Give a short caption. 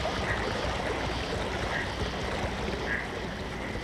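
Stream running over rocks.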